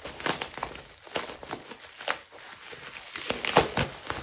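Plastic bubble wrap crinkling and crackling in irregular bursts as hands pull it open to unwrap an item, loudest near the end.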